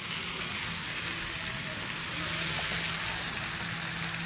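T-bone steaks sizzling on a hot flat griddle, a steady hiss.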